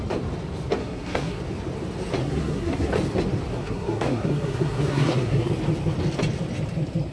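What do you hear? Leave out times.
Railway wagons rolling during shunting.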